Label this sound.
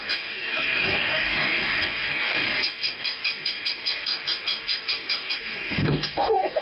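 chick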